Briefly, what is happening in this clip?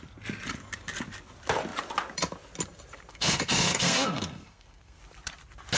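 Pneumatic impact wrench running in short bursts as it undoes the nuts holding a motorcycle's rear sprocket to the wheel hub.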